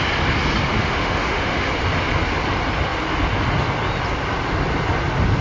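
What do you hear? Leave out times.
JR 223 series electric train approaching on elevated track.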